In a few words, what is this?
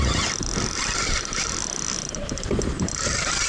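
fishing reel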